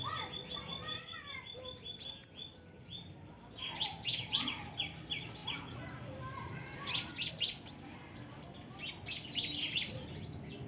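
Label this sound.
sunbird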